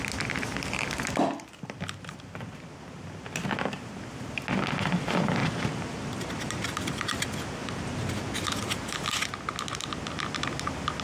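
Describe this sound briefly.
Handling noise from a Hamleys Squiddy plastic bath toy as it is opened by hand: plastic rubbing and scraping, with many sharp clicks as the body sections are twisted and pulled apart to reach the batteries.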